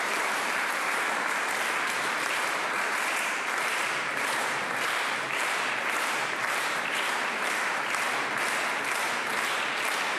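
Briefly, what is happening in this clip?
An audience applauding. After a short hush.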